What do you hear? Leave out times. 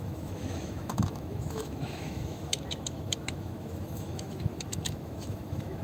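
Scattered light metallic clicks and rattles from a car seat height adjuster mechanism, a round metal ratchet unit with a lever, being handled and turned in the hands, over a steady low background rumble.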